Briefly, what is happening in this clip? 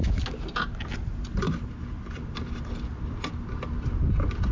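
Scattered plastic clicks and knocks as the mulching plug is handled in the rear discharge opening of a Toro 60V Commercial 21-inch mower.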